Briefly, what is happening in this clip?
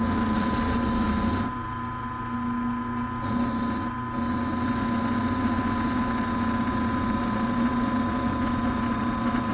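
Milling machine running steadily with its spindle turning while an end mill cuts a metal bar held in a vise: a constant motor hum under the cutting noise.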